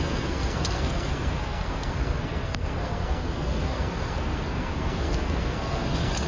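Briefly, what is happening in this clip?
Steady rushing of the mountain stream through the gorge.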